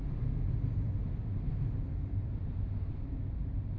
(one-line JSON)
{"title": "Beitou, Taipei - MRT train sounds", "date": "2014-04-17 21:21:00", "description": "Traffic Sound, In the bottom of the track, MRT train sounds\nPlease turn up the volume a little. Binaural recordings, Sony PCM D100+ Soundman OKM II", "latitude": "25.13", "longitude": "121.50", "altitude": "12", "timezone": "Asia/Taipei"}